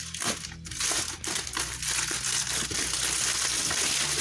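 Plastic courier mailer bag being slit with a knife and pulled open, the plastic crinkling and crackling irregularly, with a sharper tear about half a second in.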